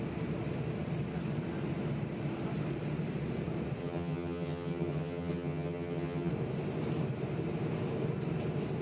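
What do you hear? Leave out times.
Steady rumble of a passenger train running along the track, heard from inside the carriage, with a few faint ticks.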